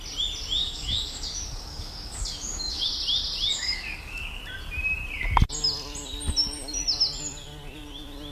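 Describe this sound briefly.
Outdoor nature ambience.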